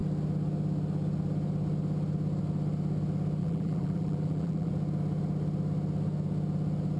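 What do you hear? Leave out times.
De Havilland Canada DHC-2 Beaver's nine-cylinder Pratt & Whitney R-985 Wasp Junior radial engine and propeller running at steady cruise power in flight. The note is loud, low-pitched and unchanging, heard from inside the cabin.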